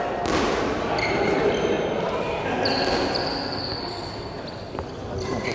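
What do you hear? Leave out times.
Badminton being played in a large gymnasium: sharp racket hits on the shuttlecock now and then, and shoes on the wooden court floor, under steady background voices of players talking.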